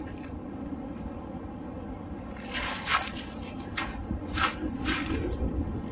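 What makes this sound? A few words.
tree bark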